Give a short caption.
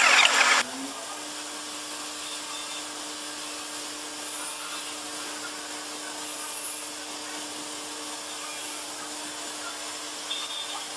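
CNC milling machine spindle cutting a bike chainring with an end mill: a steady hum with a few steady tones and faint high chirps from the cut.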